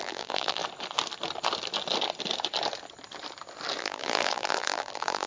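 Clear plastic bag of small screws crinkling as it is handled, in two spells with a short lull about three seconds in.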